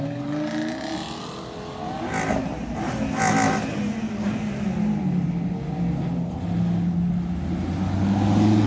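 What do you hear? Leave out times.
High-performance car engines revving and running at low speed as cars roll past one by one, their pitch repeatedly climbing and dropping with throttle blips.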